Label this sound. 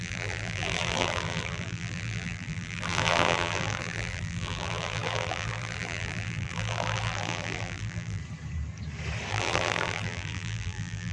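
ocean waves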